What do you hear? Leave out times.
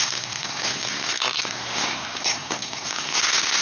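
Plastic bubble wrap crinkling and crackling irregularly as hands press and move over it.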